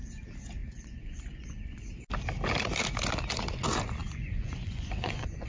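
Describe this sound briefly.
A burst of crinkling plastic and snapping twigs as a plastic bag of meat skewers is set down on a pile of dry sticks.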